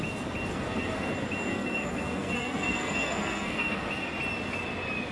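Light rail tram passing, a steady low rumble, with a high warning beep repeating about three times a second whose pitch slides down near the end as the tram goes by.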